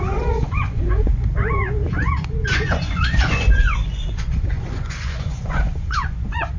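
Newborn golden retriever puppies whimpering and squeaking: a run of short, high cries that rise and fall. There is a low thump a little under three and a half seconds in.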